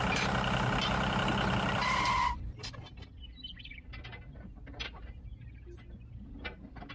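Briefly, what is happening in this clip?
Steady tractor-engine running sound as the model tractor pulls a spiked-roller cultivator across sand.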